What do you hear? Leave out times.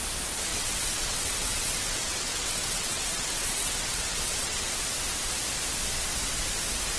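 Loud, steady hiss of static from an outdoor nest-cam microphone.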